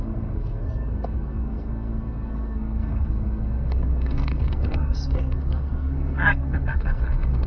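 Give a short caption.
Steady low rumble of a vehicle's engine and tyres heard from inside the cab as it drives along a sandy dirt track.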